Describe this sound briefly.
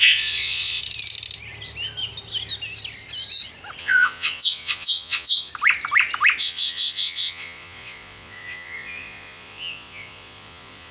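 A songbird singing in loud phrases of rapid trills, each ending in a dense buzzy rattle.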